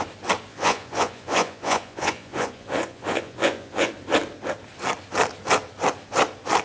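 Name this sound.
grooming brush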